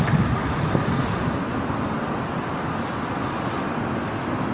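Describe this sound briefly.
Steady outdoor rumble with a distant vehicle passing.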